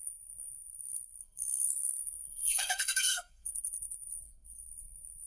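Rufous hummingbird giving a brief buzzy, rattling call about three seconds in, followed by a quick run of high ticks. A thin, high, steady whine runs under it and swells for a moment before the call.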